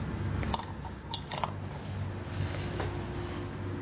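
Sharp clicks and knocks from a power plug and cord being handled, over a steady low hum. A faint steady tone joins the hum about two seconds in.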